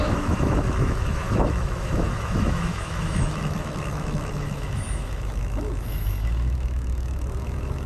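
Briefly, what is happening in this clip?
Road noise from a moving RadRunner e-bike, with motor traffic around it.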